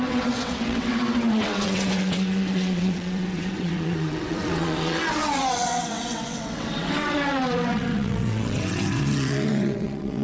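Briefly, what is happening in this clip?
Ferrari F430 GT3 race car's V8 engine running at low revs as the car rolls slowly past.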